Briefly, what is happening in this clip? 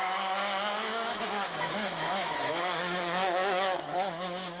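Citroën DS3 WRC rally car's turbocharged 1.6-litre four-cylinder engine working through a tarmac corner, its pitch wavering with quick throttle changes and peaking as it pulls away.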